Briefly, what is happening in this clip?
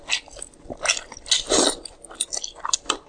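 A person chewing and crunching mouthfuls of Fruity Pebbles cereal in milk, a dense run of irregular crisp crackles, with spoons now and then clinking against a glass bowl.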